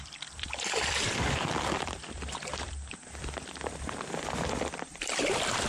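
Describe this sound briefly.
Water splashing and sloshing as a hooked bass is scooped into a wooden landing net, in irregular surges with scattered short knocks and rustles of close handling.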